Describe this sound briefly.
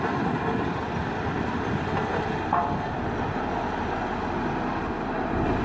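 Heavy road-construction machinery running: the steady diesel engine noise of a motor grader at work spreading gravel.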